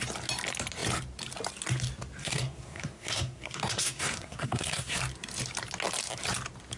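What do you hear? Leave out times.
Orange slime with a dried, cracked crust being broken and kneaded by hand: the crust crunches and tears, and the slime gives a dense, irregular run of sticky pops and crackles as it is squeezed and stretched.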